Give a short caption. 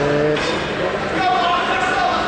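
Voices of coaches and spectators calling out and talking over one another in a sports hall during a grappling match.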